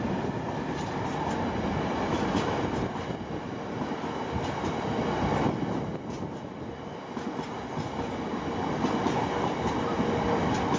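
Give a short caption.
A long freight train of bogie hopper wagons rolling past at a steady speed, with a continuous rumble and the clatter of wheels over the rails.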